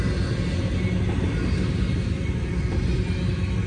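Double-stack intermodal freight train's container-laden well cars rolling past close by: a steady, heavy rumble of steel wheels on rail.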